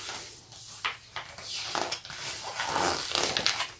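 Pages of a large picture book rustling and flapping as they are turned by hand.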